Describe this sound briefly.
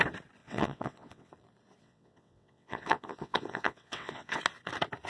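Glossy photo pages being handled and flipped close to the microphone: bursts of rustling and flapping paper.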